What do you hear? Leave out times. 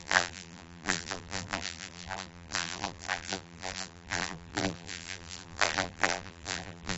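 Tarot deck shuffled by hand in an overhand shuffle.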